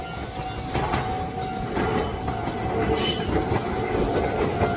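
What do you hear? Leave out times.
Kintetsu electric train passing close by, its wheels clattering clickety-clack over the rail joints.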